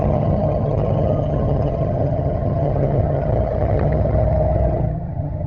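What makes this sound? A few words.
off-road vehicle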